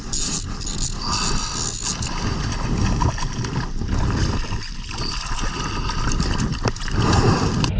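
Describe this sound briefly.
Wind rumbling on the microphone over choppy lake water lapping at a kayak, with a hooked trout splashing at the surface and scattered clicks and knocks.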